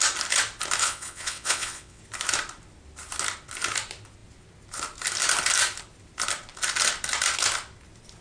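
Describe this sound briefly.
A YJ GuanLong V3 3x3 speedcube being turned fast during a solve: plastic layers clacking in quick bursts of turns with short pauses between.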